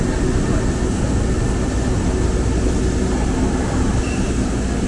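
Steady rumble and hiss of a Muni Metro light-rail car running, heard from inside the passenger car.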